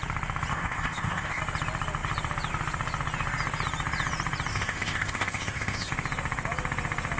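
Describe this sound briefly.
A motor running steadily with a fast, even chugging pulse, with many short falling bird chirps over it.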